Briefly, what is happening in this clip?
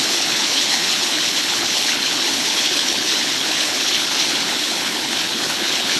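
Waterfall cascading down a rock face and splashing onto the stones below, a steady rushing hiss with no let-up. The flow is up after morning rain.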